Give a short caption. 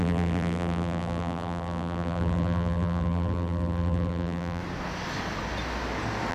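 Lamborghini Urus twin-turbo V8 engines pulling away and accelerating, the engine note rising in pitch several times over street traffic noise.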